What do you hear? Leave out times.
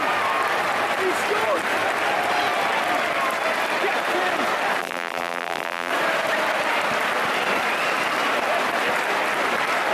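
Stadium football crowd cheering, shouting and applauding steadily, a dense wash of many voices after a home goal.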